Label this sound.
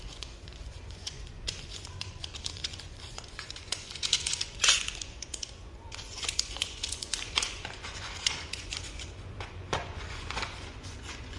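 wrapper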